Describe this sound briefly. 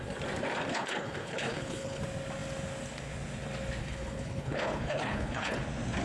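Outdoor street noise with a low vehicle rumble and two short louder swells of noise.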